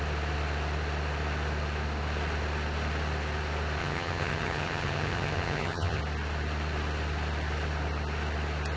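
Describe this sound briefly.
Cessna 172N's four-cylinder Lycoming engine and propeller running steadily in cruise, heard inside the cabin as a constant low drone over a hiss of airflow.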